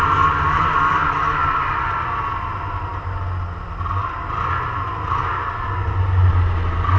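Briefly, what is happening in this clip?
Snowmobile engine running under way through the snow, mostly steady.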